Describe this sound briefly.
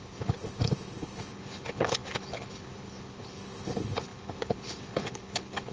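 Scattered light clicks and clinks of small metal parts being picked from a parts tray and handled on a workbench, over a faint steady hum.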